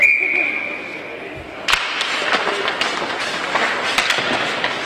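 Ice hockey rink sounds: a short, steady high whistle near the start, then a single sharp crack of stick on puck about two seconds in, followed by crowd chatter and scattered clicks of sticks and skates on the ice.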